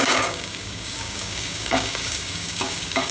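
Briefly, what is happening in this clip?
Chopped onion, ginger, garlic and green chilli sizzling in hot oil in a non-stick frying pan, stirred with a slotted steel spatula that scrapes and knocks against the pan.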